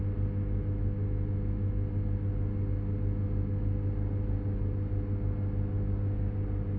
Altstadt, Düsseldorf, Deutschland - Düsseldorf, Hetjens Museum
Inside an exhibition hall of the Hejens Ceramic Museum. The humming of the electricity and in the distance some voices out of the close by office in the silence of the hall.
This recording is part of the intermedia sound art exhibition project - sonic states
soundmap nrw - sonic states, social ambiences, art places and topographic field recordings